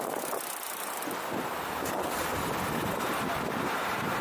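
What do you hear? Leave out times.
Wind buffeting the microphone and the road noise of a bicycle rolling along city streets, with passing traffic.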